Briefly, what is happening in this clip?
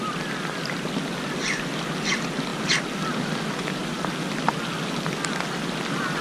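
Steady outdoor wash of wind and sea water along a harbour breakwater, with a few sharp clicks scattered through it and some faint short high chirps.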